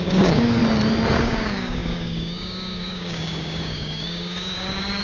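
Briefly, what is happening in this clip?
Electric motors and propellers of an X550 multicopter heard from its onboard camera: a steady buzzing hum with a high whine above it, the pitch sagging and rising as the throttle changes.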